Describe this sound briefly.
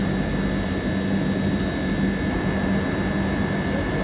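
Steady low hum and rumble of an electric railway line with a train approaching in the distance.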